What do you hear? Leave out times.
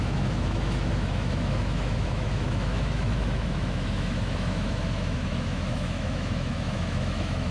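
Diesel engine of a Thaco Forland FC950 4WD truck running steadily under load, hauling a full stack of acacia logs over a muddy forest track, as a low continuous rumble.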